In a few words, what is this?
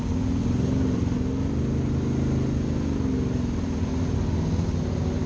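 vehicle engine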